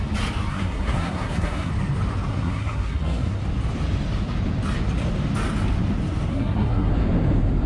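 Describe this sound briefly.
Freight train of tank cars rolling past at close range: a steady rumble with the wheels clattering and clicking over the rails.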